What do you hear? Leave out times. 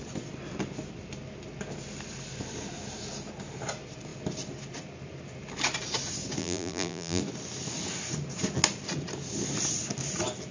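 A sheet of printer paper being folded and creased by hand into a paper airplane: faint, scattered rustles and the swish of fingers pressing along creases, with a few sharper clicks.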